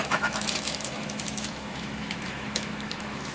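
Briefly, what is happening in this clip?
Clear plastic bag crinkling and rustling as a keyboard cable is worked out of it, with scattered sharp crackles and clicks over a steady low hum.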